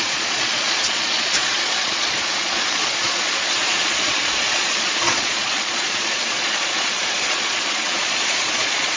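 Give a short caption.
Chicken wings sizzling steadily in oil as they brown in a stainless steel pan, with occasional clicks of metal tongs against the pan as the pieces are turned.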